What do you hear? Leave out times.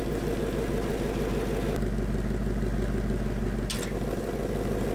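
2024 Ford Mustang Dark Horse's 5.0-litre V8 idling through its quad-tip exhaust, heard from right behind the car.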